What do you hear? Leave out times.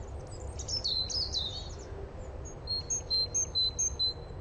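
Small songbirds calling: a long, evenly repeated series of short high chips, broken by other brief chirps and trills.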